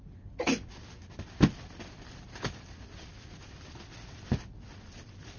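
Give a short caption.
Bedding rustling as a bed is made, with duvet and pillow being handled, and several sharp thumps and flaps of fabric.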